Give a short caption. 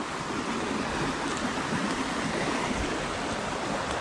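A steady rush of water from a rain-swollen, flooded creek, mixed with heavy rain falling.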